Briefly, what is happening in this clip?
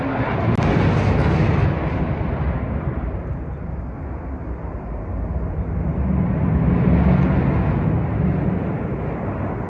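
Military fighter jet's engine roar passing overhead during high-manoeuvre flight.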